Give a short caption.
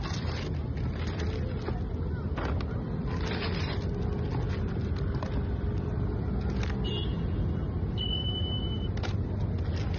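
Tissue paper in a cardboard shoebox rustling and crinkling in short bursts as it is folded back and handled, over a steady low rumble.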